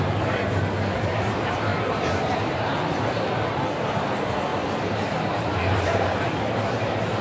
Piazza delle Vettovaglie, Pisa PI, Italien - Piazza delle Vettovaglie (22:00)
by night on the piazza delle vettovaglie. people having drinks, laughing and chatting till the last bar closes. water buckets being filled and emptied. glass shattering. air humming.